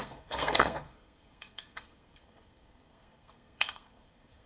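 Metal hand tools clattering on the bench as an adjustable spanner is picked out of the pile, then a few light clicks and one sharper metallic click near the end as the spanner goes onto the carburettor's brass main-jet plug.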